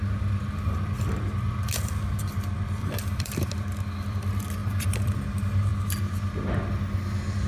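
Steady low mechanical hum with a faint high tone over it, and a few light clicks and rattles from a tape measure being handled.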